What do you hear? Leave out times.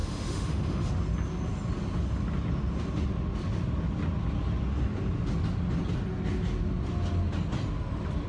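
Kawasaki R160B subway car with Siemens propulsion running along elevated track: a steady rumble from the wheels with frequent clicks over rail joints.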